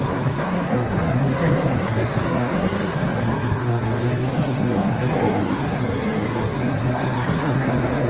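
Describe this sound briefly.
Steady rumble of an elevated ride car rolling along its track, running evenly throughout, under the general din of an indoor arcade.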